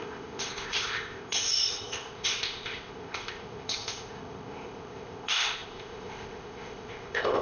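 Metal hand tools clinking and knocking against each other and the engine's metal parts: about a dozen sharp, separate clicks and clanks, the loudest a ringing metal clank a little under one and a half seconds in.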